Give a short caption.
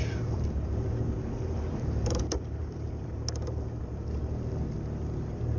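Jet ski engine running steadily.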